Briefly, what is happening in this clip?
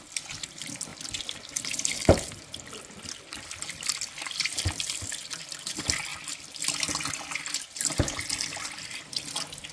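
Water running and splashing, as in washing or pouring.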